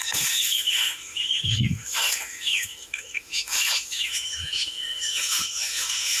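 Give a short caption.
Eggplant leaves and stems rustling and crackling close to the microphone as the plants are handled during picking, with scattered sharp clicks.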